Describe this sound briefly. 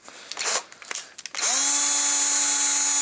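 Cordless drill turning a 10-32 tap to cut threads in the holes of a drill's gearbox housing.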